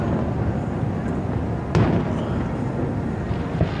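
Fireworks display: two aerial shells burst with sharp booms about two seconds apart, the first the louder, over a steady low rumble.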